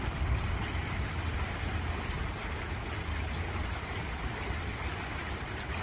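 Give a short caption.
Steady rush of tidal water churning where it pours through culvert pipes into a marsh channel, over a constant low rumble.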